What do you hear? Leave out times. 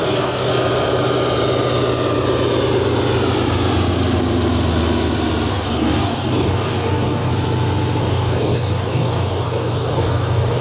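PZL M-18 Dromader crop duster's nine-cylinder radial engine and propeller on a low pass.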